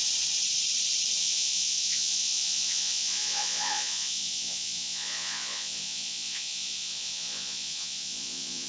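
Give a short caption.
Water splashing and sloshing a few times over a steady high hiss, from a hooked striped bass fighting near the surface of the creek.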